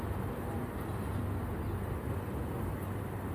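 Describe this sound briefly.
River ferry's engine running steadily with a low, even hum.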